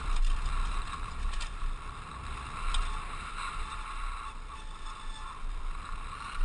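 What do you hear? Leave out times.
Wind buffeting a helmet-mounted action camera on a mountain-bike descent, with bike tyres rolling and crunching over a dirt trail. A couple of sharp knocks come from bumps along the way.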